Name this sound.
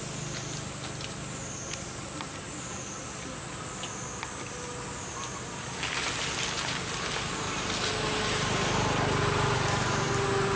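vehicle engine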